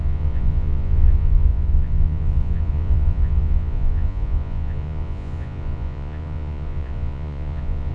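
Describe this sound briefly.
Tyre and road noise inside a moving Tesla's cabin, a steady low rumble with no engine sound.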